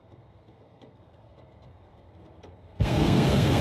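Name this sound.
balloon burner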